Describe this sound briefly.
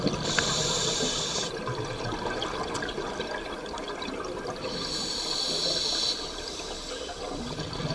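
Scuba diver breathing through a regulator, heard from inside the water.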